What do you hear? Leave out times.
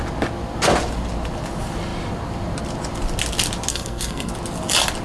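Foil trading-card packs (2021 Upper Deck Goodwin Champions) torn open and crinkled by hand, in short bursts with pauses between.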